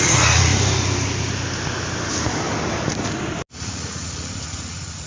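A motor vehicle going past on the road: engine rumble and tyre hiss, loudest in the first second and slowly fading. The sound drops out for an instant a little past halfway, and a steadier, quieter background noise follows.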